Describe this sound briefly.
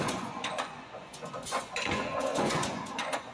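Mechanical punch press punching holes in steel strip.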